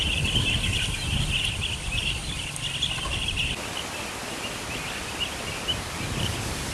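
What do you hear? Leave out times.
Evening outdoor ambience: a steady high-pitched chirring of wildlife over a low rumble.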